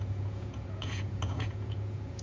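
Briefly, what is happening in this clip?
Scattered, irregular plastic clicks and clacks from the keycaps and keys of an RKS98 mechanical keyboard being handled.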